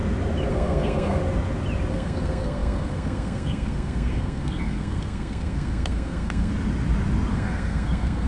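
A Thor Guard lightning warning horn's steady tone cuts off right at the start. Then scattered faint bird chirps over a low outdoor rumble, with two sharp clicks close together about six seconds in.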